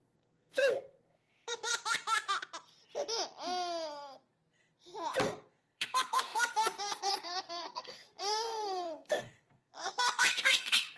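Baby laughing hard in several bouts of quick, chopped laughs, with a couple of longer drawn-out laughs whose pitch glides.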